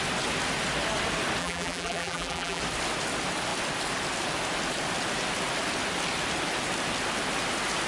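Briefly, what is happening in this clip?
Heavy rain pouring onto a paved street and pavement: a dense, steady hiss that never lets up.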